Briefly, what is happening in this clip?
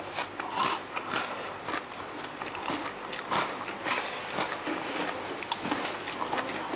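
Close-miked chewing: many small crisp crunches and wet mouth clicks of a mouthful of papaya salad and fresh leafy greens being eaten.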